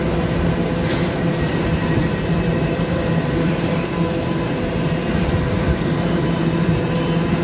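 Steady electrical hum of a stationary electric train standing at the terminus platform, with several constant tones, and one short click about half a second in.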